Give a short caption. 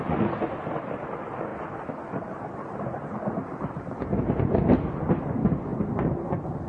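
A long roll of thunder.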